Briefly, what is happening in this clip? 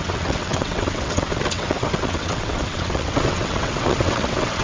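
Heavy rain falling on a tent, heard from inside: a steady, dense patter with many sharper individual drop hits.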